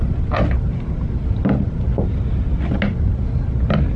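Six sharp clicks and taps of a metal pick and small metal and plastic parts as a 2002 Ski-Doo MXZ 700 recoil starter is pried apart, over a low steady hum.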